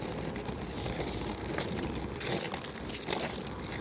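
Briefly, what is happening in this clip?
Scooter rolling over pavement, with wind on the phone's microphone and the rustle of a nylon coat brushing the phone.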